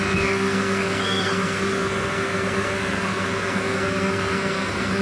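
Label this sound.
kitten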